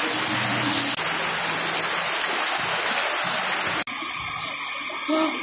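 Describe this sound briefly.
Steady rain falling in a dense hiss.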